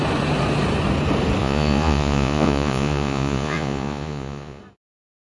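Steady mechanical hum and rumble of an E6 series Shinkansen standing at the platform while its split nose cover closes over the coupler. The sound fades out and stops about five seconds in.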